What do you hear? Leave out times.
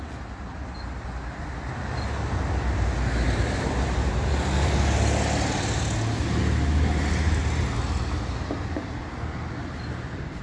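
Road traffic on a town street: cars passing.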